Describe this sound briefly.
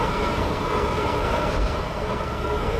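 Wells 8M horizontal band saw running under its 1/2 hp motor and belt drive.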